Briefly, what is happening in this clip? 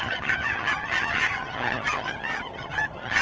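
A large flock of Canada geese honking continuously as they lift off and fly overhead.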